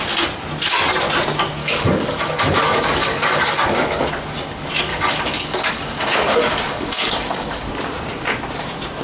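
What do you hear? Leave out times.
Kittens climbing about a cat tree of bare natural branches: irregular scratches and clicks of claws gripping the bark.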